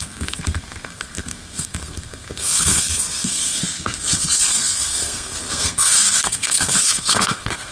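Sheet of copy paper rustling and crinkling as it is folded and creased by hand, in two spells of scraping, about three and six seconds in, with a few light ticks.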